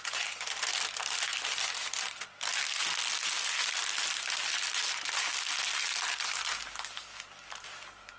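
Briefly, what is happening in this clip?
Small clear plastic bags of diamond painting drills crinkling as they are handled and gathered into a stack.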